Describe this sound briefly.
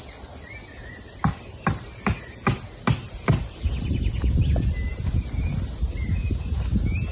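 Wood being chopped.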